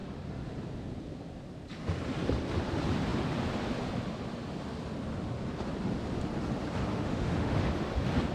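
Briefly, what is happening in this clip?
Sea surf breaking on the beach.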